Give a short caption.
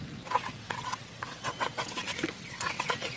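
Frogs roasting on bamboo skewers over a charcoal fire: a steady low fire sound with scattered sharp pops and clicks.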